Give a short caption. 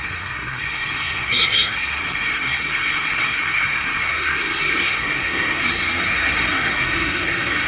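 Honda scooter engine running steadily at cruising speed, with wind and road noise.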